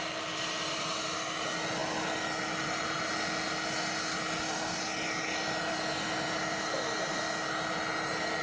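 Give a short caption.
Homemade waste-oil drip forge running at a low setting: a steady, even whir and hum of the burner and its air blower.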